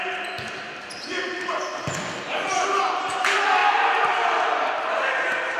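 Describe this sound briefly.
Futsal ball being kicked and bouncing on a sports-hall floor, a few sharp thuds, under voices of players and spectators echoing in the large hall.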